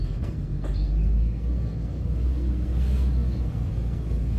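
Double-decker bus driving, heard from inside: a steady low rumble of engine and road noise with a few faint knocks.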